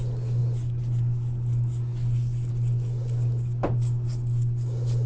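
A steady low hum runs under faint scratches and taps of a small paintbrush dabbing chalk-style paint onto clay castings. There is one sharper tick about three and a half seconds in.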